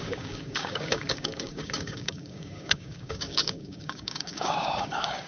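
Baitcasting reel being cranked to wind in a hard-bodied lure, with scattered sharp clicks and rattles from the reel and the lure being handled, and a short burst of hiss about four and a half seconds in.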